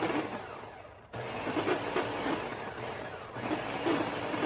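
Small personal blender grinding a thick paste of spices, cashews and almonds. The motor dies away about a second in, starts again suddenly and keeps running.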